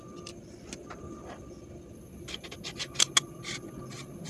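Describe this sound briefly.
A Betamovie lens being handled and fitted into a home-made PVC ring light.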